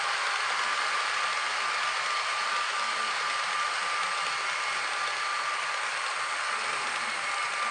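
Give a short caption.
Model freight train running on plastic-roadbed sectional track.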